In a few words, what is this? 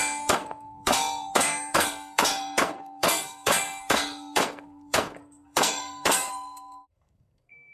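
gunfire on steel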